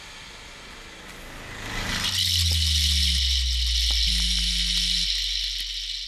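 Deep low drone on the film's soundtrack, swelling in a little over two seconds in and slowly fading, with a buzzing hum that sounds twice for about a second each and a thin high hiss above it.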